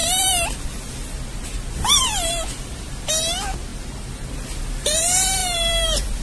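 Young kitten meowing four times in high-pitched mews, the last one the longest at about a second.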